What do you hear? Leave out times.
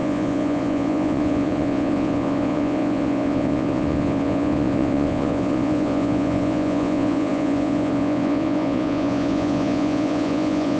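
JCB JS205 tracked excavator running close by, its diesel engine and hydraulics giving a loud, steady drone with a strong hum.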